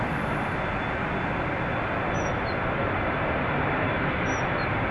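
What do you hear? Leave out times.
Airbus A380's jet engines running with a steady roar as the airliner rolls along the runway, mixed with gusty storm wind.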